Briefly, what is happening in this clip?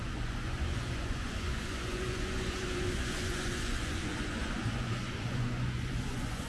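Steady street traffic on a wet road: cars passing with a continuous hiss of tyres on wet asphalt over a low engine rumble.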